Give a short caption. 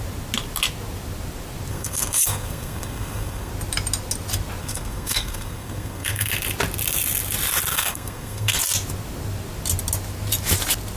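Close-up handling sounds of small metal model-engine parts being fitted and screwed together by hand: scattered sharp clicks and taps.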